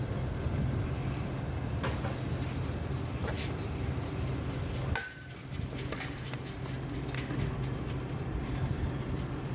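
A car engine idling as the car creeps forward, a steady low hum, with scattered light clicks and knocks and one sharp click about halfway through.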